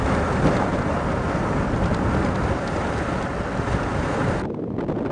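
Heavy wind noise on the microphone over the road noise of a moving car. Near the end the hiss drops away abruptly, leaving a lower, gusty wind rumble.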